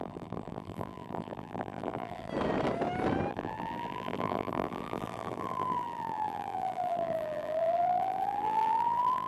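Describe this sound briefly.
A vehicle siren wailing.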